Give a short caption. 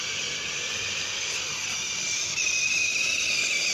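Electric motor and gearbox of a toy RC monster truck whining as it drives.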